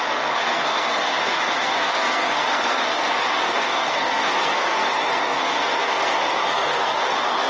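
Steady, even rushing noise of a crab-fishing boat under way at sea, with no distinct beat or events.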